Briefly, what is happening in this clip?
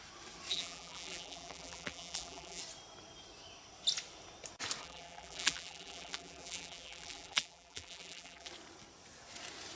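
Leaves and twigs rustling and crackling as people push through dense forest undergrowth and pick fiddlehead ferns, with many sharp snaps of breaking stems and twigs.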